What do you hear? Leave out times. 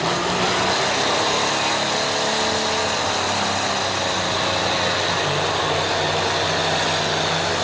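Pulling tractor's diesel engine running hard under full load as it drags a weight-transfer sled, a loud, steady drone with the pitch holding nearly level.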